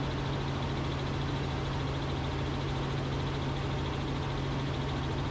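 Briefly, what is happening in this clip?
Robinson R44 helicopter in level cruise heard from inside the cabin: the steady drone of its rotors and piston engine.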